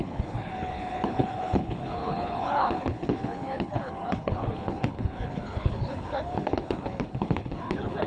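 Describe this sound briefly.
Fireworks display.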